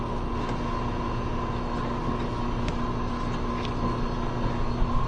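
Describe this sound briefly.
Steady mechanical hum of heating and ventilation equipment in a boiler room, with a few faint ticks.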